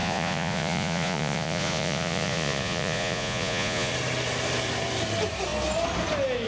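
Supersport pulling truck's diesel engine at full throttle, dragging a weight-transfer sled. Its note sinks slowly as the sled's load builds, then drops more steeply near the end as the engine bogs down.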